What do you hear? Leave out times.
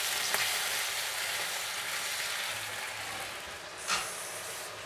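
Fried masala paste and potatoes in a hot non-stick pan sizzling hard as water is poured in, the hiss slowly dying away as the gravy settles to a simmer.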